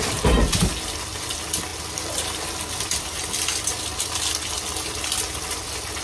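A knock, with a smaller one just after, about half a second in, then a steady watery hiss of liquid in a kitchen with a few faint clicks.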